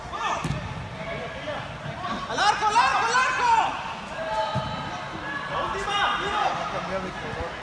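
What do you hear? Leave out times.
Players and onlookers shouting during an indoor soccer game in a large hall, with a few sharp thuds of the ball being kicked.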